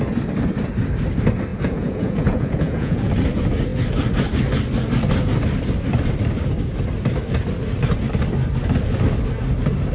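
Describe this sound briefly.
Passenger coaches of a steam-hauled train rolling past close by: a loud, steady rumble with the wheels clicking over the rail joints.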